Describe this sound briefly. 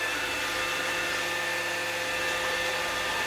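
Toshiba robot vacuum cleaner running.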